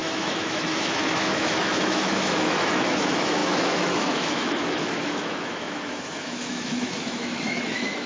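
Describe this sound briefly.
Passenger train hauled by an electric locomotive rolling past close by along a station platform, its wheels rumbling on the rails.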